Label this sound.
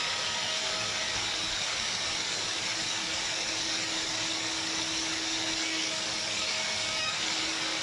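router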